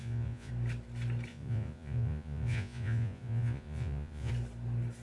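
Low ambient background drone that swells and fades evenly about twice a second over a steady higher hum, with a few faint light clicks.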